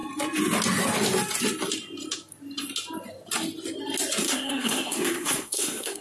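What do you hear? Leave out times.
Irregular small clicks and taps of hands fitting wire ends and terminal hardware on an electric water heater's element flange.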